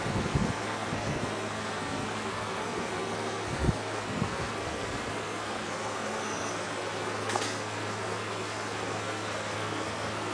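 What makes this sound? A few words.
room noise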